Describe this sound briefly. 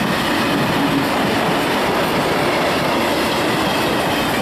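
Container wagons of a freight train rolling past, their wheels running steadily over the rails, with a few thin high tones riding on the rumble.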